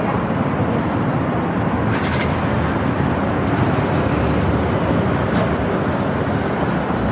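Steady city street traffic noise from passing cars and buses, with a brief hiss about one and a half seconds in.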